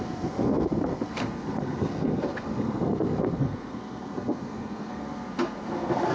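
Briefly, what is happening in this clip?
JCB backhoe loader's diesel engine running steadily, with a whine that shifts in pitch as the hydraulics swing the backhoe arm.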